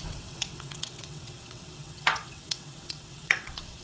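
Tempering (tadka) spices, dry red chillies with cumin, chana dal, urad dal and mustard seeds, sizzling in hot oil with a steady frying hiss and a few sharp pops.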